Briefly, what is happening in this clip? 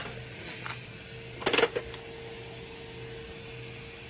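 A steady mechanical hum with a faint low pulsing beneath it, broken by a few short clicks and knocks.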